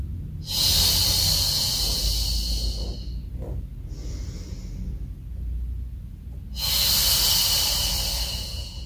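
A woman's audible Pilates breathing: two long, forceful exhales about six seconds apart, with fainter inhales between. The breath is timed to an alternating leg extension, exhaling as the leg draws back.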